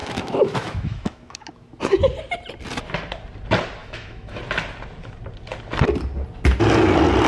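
Countertop blender running steadily for a couple of seconds near the end, blending berries and spinach into a smoothie, then cutting off. Before it, scattered knocks and rustles of packaging and ingredients.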